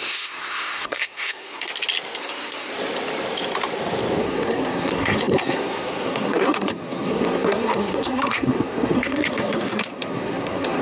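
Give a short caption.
Wet tile saw with a new 10-inch diamond blade: the motor running.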